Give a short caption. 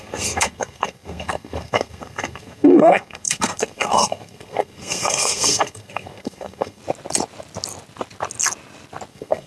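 Close-up eating with the bare hand: wet smacking and chewing of rice, chicken and egg curry, with squelching as fingers mash rice into the gravy.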